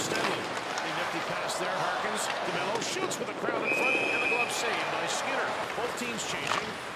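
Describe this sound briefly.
Hockey arena game sound: a steady crowd murmur with sharp clacks of sticks and puck and thuds against the boards throughout.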